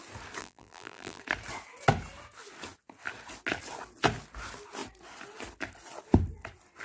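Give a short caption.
Ensaymada dough being kneaded by hand in a plastic bowl.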